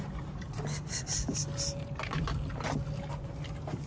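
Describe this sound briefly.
Mini pig eating pumpkin guts from a bowl.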